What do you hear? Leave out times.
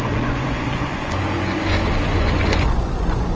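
Dash-cam audio from inside a moving car: a steady engine drone with road and wind noise, its pitch stepping up and down.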